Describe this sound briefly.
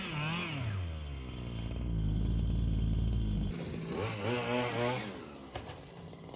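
Close-up onboard sound of an FG Marder 25 cc two-stroke petrol RC buggy engine, revving up and down over and over.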